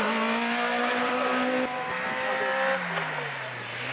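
Fiat Panda rally car's engine at high revs through a corner: the pitch dips briefly, then holds steady. About two seconds in, the sound cuts to a quieter, more distant engine note that falls in pitch and then begins to rise again.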